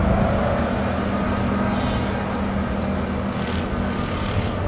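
A mobile crane's diesel engine running steadily.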